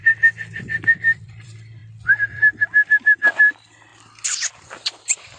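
A person calling puppies with rapid runs of short, same-pitched whistles, about eight pips a second, in two bursts. A few short sharp noises follow near the end.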